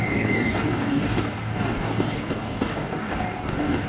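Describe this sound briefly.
Class 55 Deltic diesel locomotive pulling away with its train, its twin Napier Deltic two-stroke engines giving a steady deep hum.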